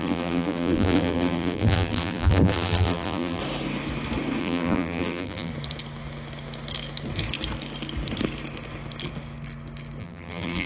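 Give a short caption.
Fingernails tapping and scratching on a pair of small plastic computer speakers as an ASMR trigger: irregular taps and light scrapes.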